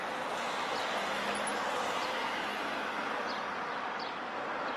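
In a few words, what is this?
tram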